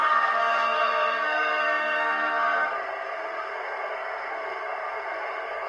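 Sound decoder in a Roco H0 model of a class 118 diesel locomotive sounding its horn, a steady chord that cuts off about two and a half seconds in, over the locomotive's diesel engine sound, which runs on steadily alone.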